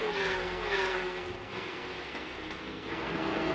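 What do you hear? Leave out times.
Porsche 911 GT3 Cup race cars' flat-six engines running loud at racing speed, revving up through the gears with repeated rises and sudden drops in pitch at each shift.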